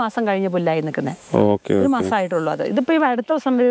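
A woman talking continuously in Malayalam.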